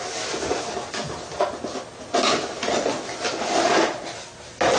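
Cardboard box being handled and opened and a steel ATV live axle hub lifted out: rustling of cardboard, then several short knocks, the sharpest just before the end.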